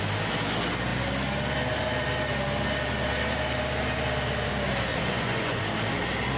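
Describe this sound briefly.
Compact tractor engine running steadily while the tractor drives across a worked field.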